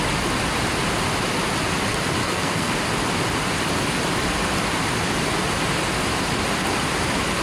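Stream running over rocks and stones: a steady, even rush of water.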